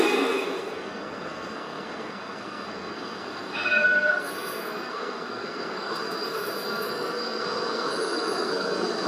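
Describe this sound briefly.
Melbourne trams running along street track: steel wheels rolling, with steady high-pitched squeal from the wheels on the rails. The sound swells and fades as trams pass.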